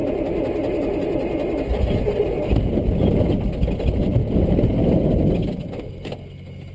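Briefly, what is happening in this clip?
Cessna's piston engine running just after starting, steady and loud in the cabin.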